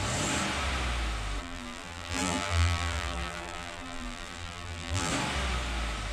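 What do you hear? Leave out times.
GM pickup truck's engine idling through its stock exhaust, the spring-loaded displacement-on-demand exhaust valve still working as designed, with short throttle blips at idle.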